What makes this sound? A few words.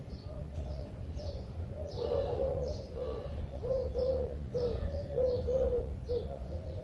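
birds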